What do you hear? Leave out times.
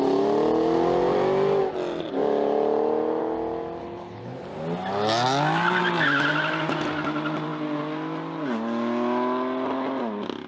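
Performance car engines accelerating hard in a series of separate runs, each revving up and dropping back at every gear change.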